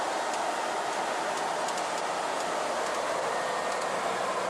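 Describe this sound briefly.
Steady rushing cabin noise of a coach bus driving at freeway speed, heard from inside: road and wind noise with a low engine hum that comes and goes underneath.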